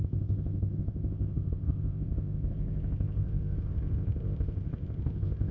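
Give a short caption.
Can-Am Outlander XMR 850's Rotax V-twin engine idling steadily, with an even, rapid low pulse.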